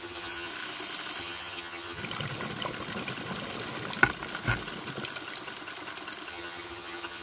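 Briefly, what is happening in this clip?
Underwater recording of a scuba diver's breathing.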